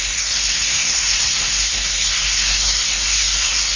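Scad fish frying in hot oil in a pan: a steady sizzling hiss.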